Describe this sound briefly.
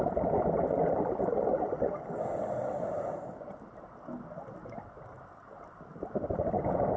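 Scuba diver breathing underwater through a regulator.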